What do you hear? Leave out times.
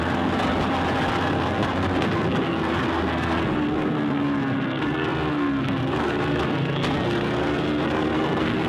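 Dirt bike engine running hard under load on a long uphill climb, its pitch wavering with the throttle.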